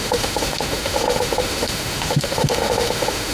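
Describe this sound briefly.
Underwater ambience picked up through a camera housing: scattered sharp clicks and crackle.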